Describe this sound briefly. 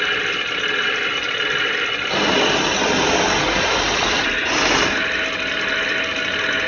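Heng Long RC tank's sound unit playing a simulated tank engine running from its small speaker.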